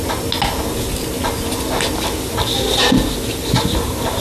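A few faint, scattered clicks and taps from small nail-stamping tools being handled, over quiet room tone.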